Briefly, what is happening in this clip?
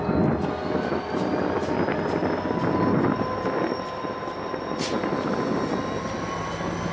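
Freight train rolling slowly past at close range.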